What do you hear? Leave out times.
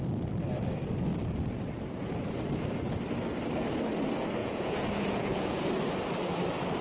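Embraer A-29 Super Tucano turboprop aircraft flying, a steady engine noise that rises and dips slightly, with wind on the microphone.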